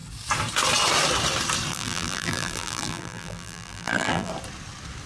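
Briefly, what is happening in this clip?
Boiled fiddleheads and their hot water tipped from a saucepan into a stainless-steel colander.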